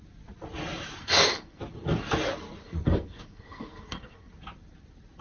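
Cardboard jigsaw puzzle pieces handled on a tabletop: soft scattered clicks and taps as pieces are pressed together, picked up and set down, with a short breath-like hiss about a second in.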